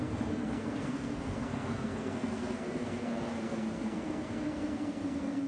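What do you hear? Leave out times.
Montréal Métro Azur (MPM-10) rubber-tyred train pulling into the station. A steady loud hum and rumble, with a motor whine that slowly drops in pitch as the train slows.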